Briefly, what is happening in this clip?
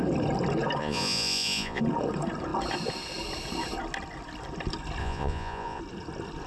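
Scuba diver breathing through a regulator underwater.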